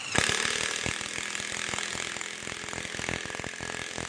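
Cordless screwdriver driving a screw into a hardwood block: the motor runs under load, and about a third of a second in a rapid, irregular clatter of the drive mechanism starts and carries on as the screw is driven home.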